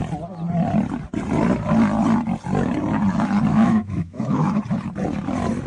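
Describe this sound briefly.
A lion and a tiger fighting, roaring over and over almost without pause.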